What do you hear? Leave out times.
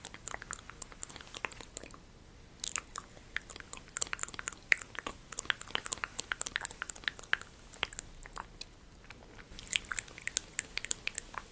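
Hair being combed close to the microphone.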